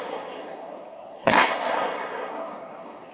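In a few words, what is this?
firework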